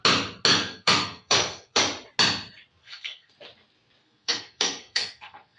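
Hand hammer blows, about two a second: seven sharp strikes in a steady run, then a short pause with a couple of light taps. Three more strikes follow near the end, with a few lighter taps after them.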